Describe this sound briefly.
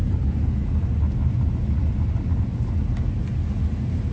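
Steady low rumble of a Honda CR-V's tyres and suspension on a wet, bumpy gravel road, heard from inside the cabin.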